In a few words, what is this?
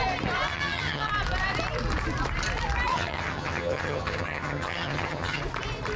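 bat hit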